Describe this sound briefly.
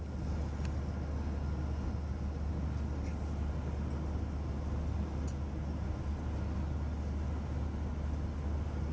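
Passenger train running at speed, heard from inside: a steady low rumble with a few faint clicks and knocks.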